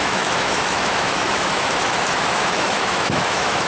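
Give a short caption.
Steady rain pattering, with many single drops ticking sharply over an even hiss of rainfall.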